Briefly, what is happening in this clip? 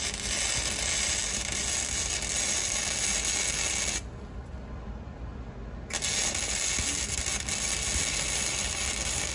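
Electric arc welding on the truck frame's torn steel bumper-mount tabs, welding up the cracks.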